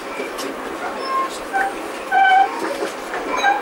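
Steady running noise of a train heard from inside a passenger carriage, with several short, high squeaks over it, the loudest a little past halfway.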